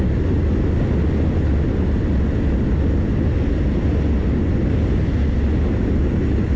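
Strong headwind buffeting the microphone of a Honda PCX 160 scooter ridden flat out at about 110 kph, with the scooter's engine running underneath. The noise is loud and steady and heaviest in the low range.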